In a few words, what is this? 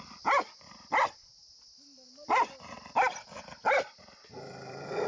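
dog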